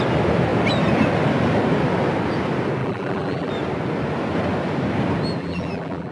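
A steady rushing noise of waves, with several short high chirps over it; it fades out quickly near the end.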